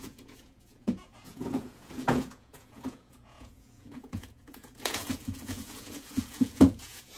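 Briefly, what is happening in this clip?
Cardboard trading-card boxes being handled on a table.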